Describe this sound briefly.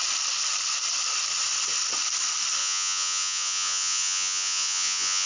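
Raw chicken pieces frying in hot oil in a wok: a steady sizzling hiss.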